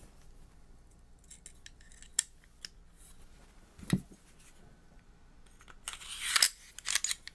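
Metal clicks and scrapes of a Sig M11A1 pistol being reassembled by hand: parts fitted into the slide, one dull knock about halfway, then a run of metal sliding and clicking near the end as the slide goes back onto the frame.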